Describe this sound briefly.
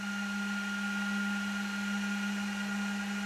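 Cooling fans of a Juniper SRX240 router running steadily as the router boots: a constant hum with a fainter steady whine above it.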